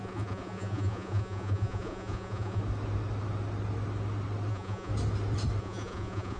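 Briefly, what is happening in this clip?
Steady low machine hum of room ambience, with a few light clicks of chopsticks against a bowl.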